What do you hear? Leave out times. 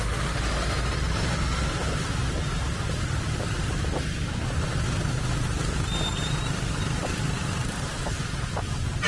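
Road traffic with a steady low rumble, broken by vehicle horns.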